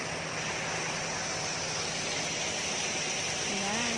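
Steady rush of flowing water in a fishpond, an even hiss with no rhythm.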